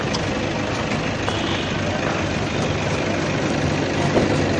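A vehicle engine running amid steady outdoor noise.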